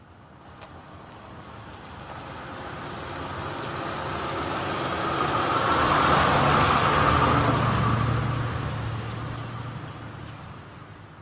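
A motor vehicle passing by slowly: its engine hum and tyre-on-road noise swell gradually to a peak about six and a half seconds in, then fade away.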